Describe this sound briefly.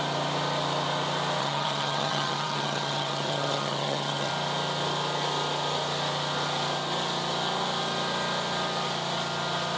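Kawasaki 22 HP V-twin engine of a zero-turn mower running steadily after being started.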